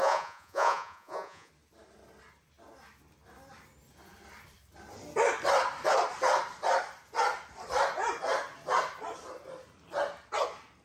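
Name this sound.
puppy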